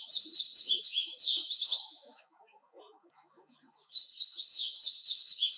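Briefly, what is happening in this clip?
Male indigo bunting singing.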